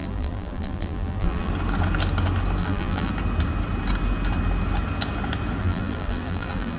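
Tiny metal spoon stirring in a miniature glass bowl: a quick, irregular run of light clicks and scrapes against the glass, busier from about a second in.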